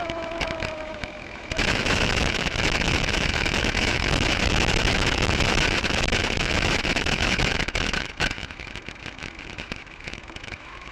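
Loud rushing wind and rolling noise on a bicycle-mounted camera's microphone while riding. It sets in suddenly about one and a half seconds in and cuts off about eight and a half seconds in. Before it there is a thin, wavering squeal.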